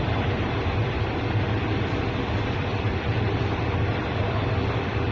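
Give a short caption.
CNC gantry drilling machine drilling a metal heat exchanger tube plate: a steady machine hum with a few held tones under a constant hiss of cutting and coolant spray.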